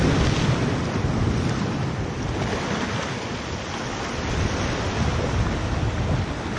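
Waves surging and splashing against the rocks of a jetty, with wind buffeting the microphone in a low, uneven rumble.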